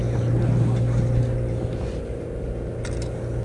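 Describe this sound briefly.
A fishing boat's engine running steadily, a low, even drone.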